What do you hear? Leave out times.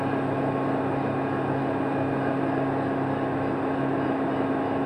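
Tugboat's diesel engine running steadily: an unbroken drone with a constant low hum.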